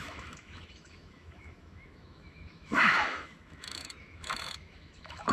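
Water splashing briefly at the surface twice, about two and a half and five and a half seconds in, where the live bait under a fishing float is stirring the water, with a few small knocks on the kayak and faint bird chirps.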